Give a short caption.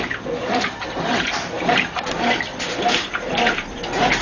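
Brastemp Clean 8 kg top-load washing machine agitating a full drum of water during a rinse.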